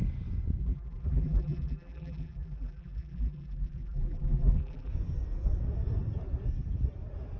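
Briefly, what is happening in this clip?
Wind buffeting the microphone in gusts, with the twin electric motors and propellers of an E-flite Beechcraft D18 model plane running faintly as it makes a pass.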